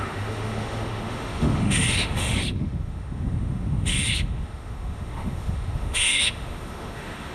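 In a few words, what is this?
squirrel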